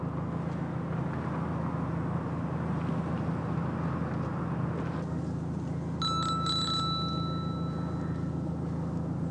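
A mobile phone starts ringing about two-thirds of the way in: two short bright chimes, then a ringing tone held for about two seconds. Under it runs a steady low hum.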